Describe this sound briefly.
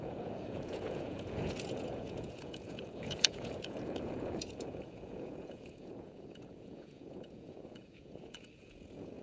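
Mountain bike running down a dirt trail.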